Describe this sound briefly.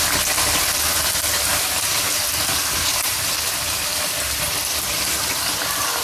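Puri deep-frying in hot oil in a wok: a steady sizzle with scattered small crackles, slowly getting quieter.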